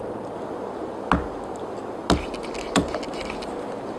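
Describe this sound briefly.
Small hatchet chopping into a chaga fungus growth on a birch trunk.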